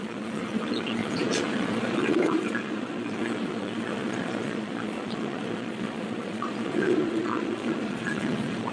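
Aquarium water sloshing and gurgling as a hand works in a reef tank and a plastic bag is dipped in and filled with tank water, with two louder surges of splashing, about two and six and a half seconds in. A steady low hum runs underneath.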